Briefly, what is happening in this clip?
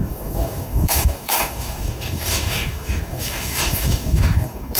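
Steel sparring blades of a rapier and a jian striking together: about six sharp clinks scattered through.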